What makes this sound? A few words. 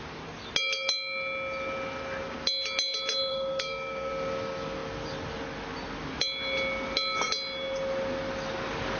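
cowbell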